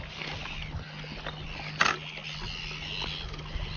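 Birds calling and chirping over wind buffeting the microphone and small waves lapping on a rocky shore, with one sharp click about two seconds in.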